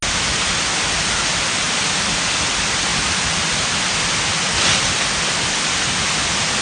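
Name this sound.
river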